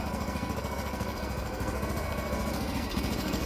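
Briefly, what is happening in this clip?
The small gasoline engine of a YARDMAX YD8105 track barrow starting.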